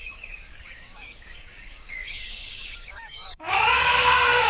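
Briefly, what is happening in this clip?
Many birds chirping and whistling in a busy chorus.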